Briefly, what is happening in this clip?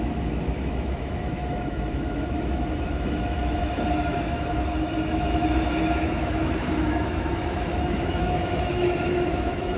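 Deutsche Bahn ICE electric high-speed train moving along an underground station platform.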